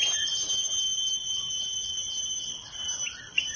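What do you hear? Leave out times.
Cicada drone.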